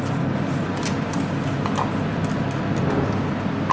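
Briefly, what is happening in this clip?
Film reels being seated on a telecine machine's spindles and film threaded through its rollers: scattered sharp clicks and clanks of reel and metal parts.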